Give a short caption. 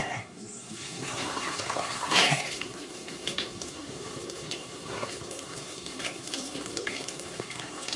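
Bathtub tap running, a thin stream of water pouring into the empty tub.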